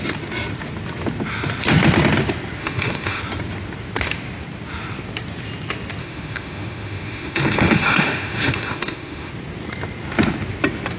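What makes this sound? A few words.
wire connectors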